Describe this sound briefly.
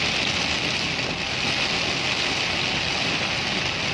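Heavy rain falling on a car's roof and windshield, heard from inside the cabin, with the car's running and road noise underneath. It is a steady, even wash of noise.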